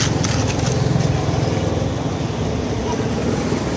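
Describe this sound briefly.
Steady low rumble of wind buffeting the microphone.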